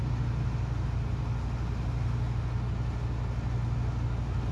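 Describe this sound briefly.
Engine of a water pump running steadily at a constant speed, a deep unbroken drone, with a steady wash of water-jet noise over it as the hose blasts sand loose in a ship's hold.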